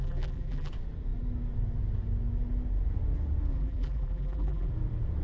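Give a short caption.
Riding inside a bus: a low engine rumble that swells and eases as it drives, with a faint whine gliding up and down and constant rattling and creaking from the interior.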